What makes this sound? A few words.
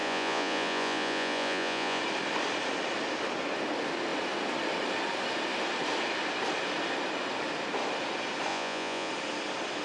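passenger train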